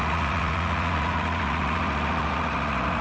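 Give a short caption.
John Deere New Generation tractor engine running steadily under load as it pulls a moldboard plow through the soil, with a steady low drone.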